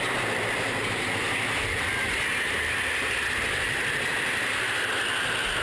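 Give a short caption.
Big Thunder Mountain Railroad mine-train roller coaster running on its track, heard from the front seat.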